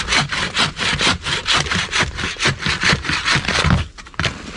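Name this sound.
bow saw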